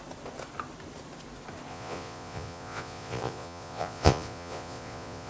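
Scattered soft taps and light knocks of hands shaping salt-bread dough on a silicone baking mat, with one sharper knock about four seconds in.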